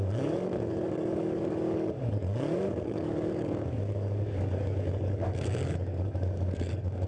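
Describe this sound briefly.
Demolition derby car's engine, with open exhaust stacks straight up through the hood, revving up and down repeatedly.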